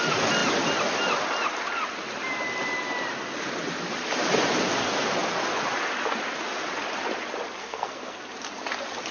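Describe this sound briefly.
Small waves of a choppy sea lapping and washing at the shore.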